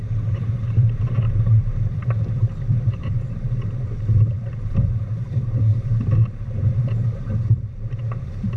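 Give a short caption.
A small sailboat under way: steady wind buffeting on the microphone over water rushing along the hull, with scattered light knocks and ticks.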